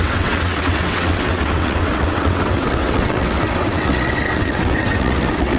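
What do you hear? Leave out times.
Freight train cars, loaded tank cars and covered hoppers, rolling past close by with a steady rumble and clatter of steel wheels on the rails. A faint high wheel squeal comes and goes.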